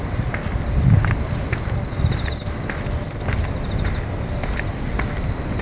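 Field cricket chirping steadily, about two short pulsed chirps a second. A second, slightly higher-pitched cricket chirps alongside it in the last couple of seconds.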